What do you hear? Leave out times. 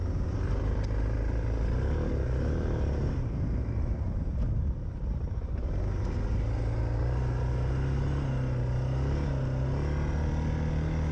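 Suzuki DR650's single-cylinder four-stroke engine pulling the bike along a dirt track.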